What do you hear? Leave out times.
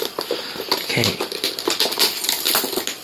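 Handling noises.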